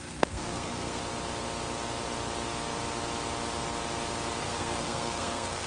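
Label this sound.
hum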